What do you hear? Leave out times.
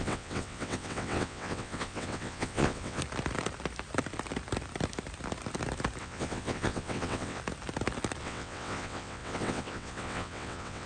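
Heavy rain falling steadily, with a dense run of sharp drop impacts close by.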